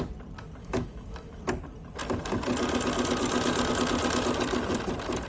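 Computerized embroidery machine starting to stitch about two seconds in and then running at a steady, rapid stitch rate, after a few light taps of fabric being handled in the hoop.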